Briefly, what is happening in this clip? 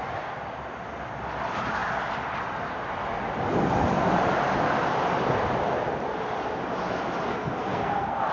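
Motorway traffic passing at speed, articulated lorries among it.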